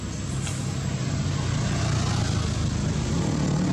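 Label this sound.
vehicle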